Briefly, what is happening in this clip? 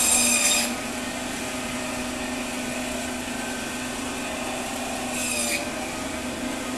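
Meat band saw running steadily, with about nine short, harsh bursts as its blade cuts through a large Ayer catfish's flesh and backbone; two of the cuts last longer.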